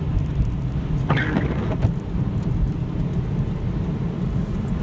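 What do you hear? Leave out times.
Inside a moving car on a wet road: steady engine and tyre rumble with road hiss.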